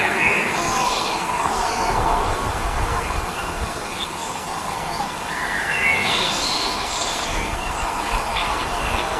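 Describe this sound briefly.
Outdoor ambience by a pond.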